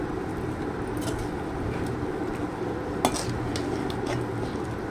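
A metal spoon stirring chicken curry in a metal pan, clinking and scraping against the pan a few times, with one sharper clink a little past halfway. A steady low hum runs underneath.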